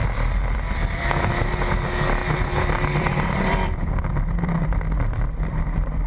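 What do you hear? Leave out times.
Enduro stock car's engine heard from inside the cabin under racing.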